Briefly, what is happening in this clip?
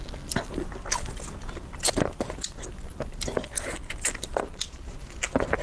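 Eating crayfish: shells cracked and peeled by hand, and chewing, heard as many sharp, irregular clicks and crackles.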